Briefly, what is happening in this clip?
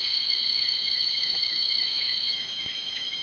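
A chorus of night insects, crickets among them.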